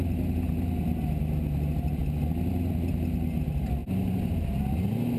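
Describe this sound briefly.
Formula Offroad buggy engine heard from inside the cockpit, running steadily at low revs.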